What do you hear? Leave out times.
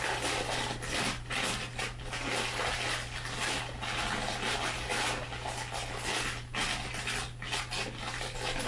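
Thin plastic bag crinkling and rustling in irregular bursts as small foam balls are shaken out of it into a blaster's hopper. A steady low hum sits underneath.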